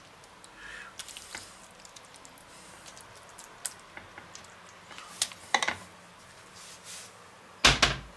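Ladle scooping noodles out of a heavy pan onto a plate, with a few light clinks and knocks, then one heavy thunk about seven and a half seconds in as the pan is moved off the board.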